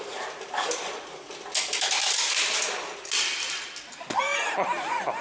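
Clattering and rattling of a model truss tower and the small shake table beneath it as the table shakes the model, coming in bursts, with a dense run of rapid rattling about one and a half seconds in and a sharp knock soon after. Voices follow near the end.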